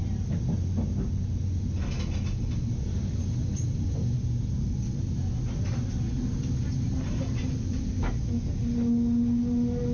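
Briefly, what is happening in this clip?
Steady low rumble of an ETR 460 tilting train heard from inside the coach: wheels on rail and running gear as the train runs into a station platform, with a few brief knocks along the way.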